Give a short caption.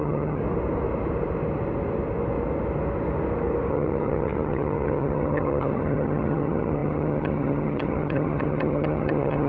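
Steady low rumble of a large container ship's engine and propeller as it moves slowly past close by.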